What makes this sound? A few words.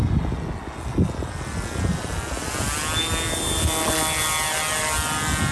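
RC airplane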